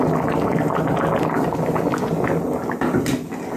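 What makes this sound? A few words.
simmering curry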